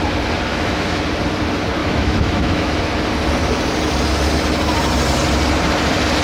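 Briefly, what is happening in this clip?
Diesel engine of a truck-mounted crane running steadily.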